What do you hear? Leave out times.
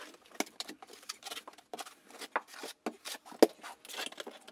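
The flat side of a trowel scraping and tapping thinset mortar onto a wood subfloor, working it in as a first burn-in coat: a run of irregular short scrapes and taps.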